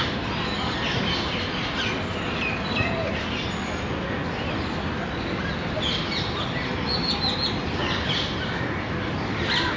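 Birds chirping and calling, many short high chirps scattered throughout, over a steady background noise.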